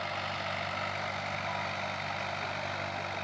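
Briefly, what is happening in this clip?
Swaraj 855 tractor's three-cylinder diesel engine working under load, pulling a tandem disc harrow through tilled soil.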